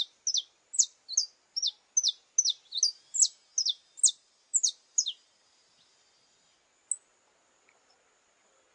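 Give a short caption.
Saffron finch (canário-da-terra) singing.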